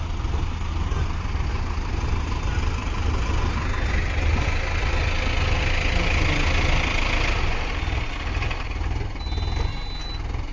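Mahindra tractors' diesel engines running under load as they tow a tractor stuck in deep mud, with a steady low engine drone throughout. The noise swells louder for a few seconds around the middle.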